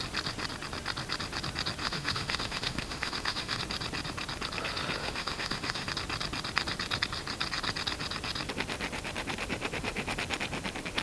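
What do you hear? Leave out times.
Steady, rapid scratching of a hand tool worked over a hard surface.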